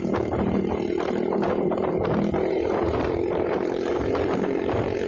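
Motorcycle engine running at a steady cruising speed, with a constant rattle from the bike.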